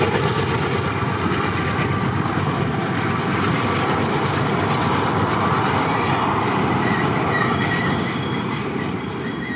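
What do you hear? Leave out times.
BNSF freight train running on the rails, a steady, loud noise with no break.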